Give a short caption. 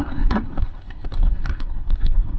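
Keys jangling on a ring while a key is worked in the lock of a plastic rooftop cargo box, with scattered sharp clicks and knocks of metal and plastic at the latch.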